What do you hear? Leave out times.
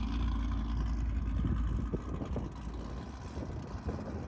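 ProCharger-supercharged Pontiac G8 GT's 6.0-litre V8, with a cam, Kooks headers and Solo exhaust, rumbling as the car drives slowly around a lot.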